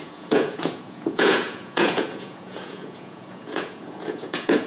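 Flat plastic soccer ball being kicked and juggled, bouncing on a hard floor: a run of sharp, irregular slaps and knocks, the loudest about one and a half seconds in.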